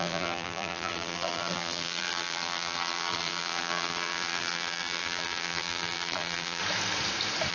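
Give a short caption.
Marinated minced meat (keema) sizzling as it goes into hot oil and fried onion in a saucepan.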